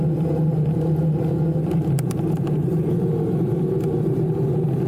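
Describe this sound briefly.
Steady low rumble of wind and tyre noise on an electric bike riding along a paved street.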